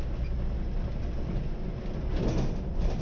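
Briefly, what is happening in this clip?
Scania city bus driving, heard from the driver's seat: a steady low rumble of engine and road.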